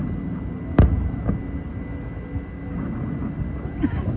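Fireworks display heard from afar: a steady low rumble of bursting shells, with one sharp bang about a second in, the loudest sound here, and a few fainter thuds after it.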